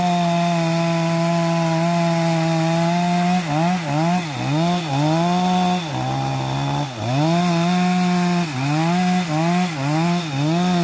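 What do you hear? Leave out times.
Gasoline chainsaw at full throttle cutting into the trunk of a large eucalyptus tree near its base. The engine pitch sags under load as the chain bites and climbs back again, over and over.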